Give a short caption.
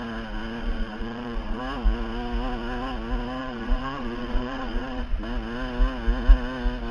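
Dirt bike engine under way, its pitch rising and falling constantly with the throttle over rough ground.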